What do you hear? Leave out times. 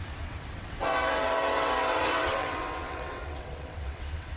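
Norfolk Southern Dash 9 locomotive's K5LLA air horn blowing the grade-crossing signal: two long blasts, a short one and a final long one, over the low rumble of the approaching diesel locomotives.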